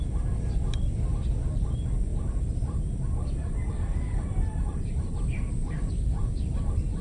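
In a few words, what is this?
bird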